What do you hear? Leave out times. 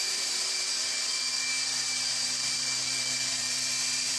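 Small electric radio-controlled helicopter flying.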